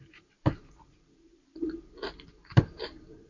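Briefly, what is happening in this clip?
A person chewing a mouthful of leafy vegetable salad, with short separate crunches and pauses between them.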